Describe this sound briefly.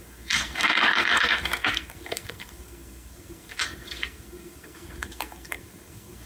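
Small pebbles clicking and rattling against a coffee table as a boxer dog drops them and scoops them back up with his mouth.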